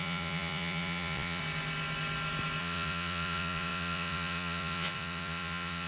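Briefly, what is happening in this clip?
A workshop machine running steadily.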